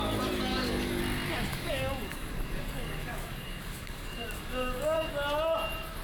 Miaoli Station, 苗栗縣苗栗市 - To export direction
Walk at the station, Footsteps, from the station platform to export direction